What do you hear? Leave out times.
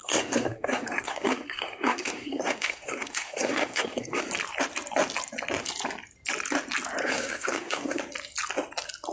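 Close-miked eating: repeated crunching and chewing in an irregular stream, with wet sounds of fingers mixing rice and dal on a metal plate.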